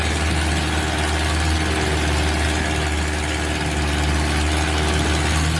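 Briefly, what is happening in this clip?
Longtail boat's engine running steadily under way, a loud, even low drone, with the rush of water and wind from the wake over it.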